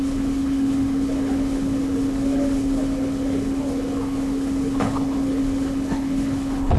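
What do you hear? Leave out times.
A steady, even hum on a single pitch.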